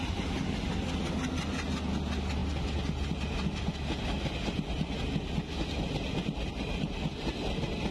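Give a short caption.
WDM3A diesel locomotive, with its ALCO 16-cylinder engine, running through at speed with a heavy rumble that grows louder as it draws near and passes.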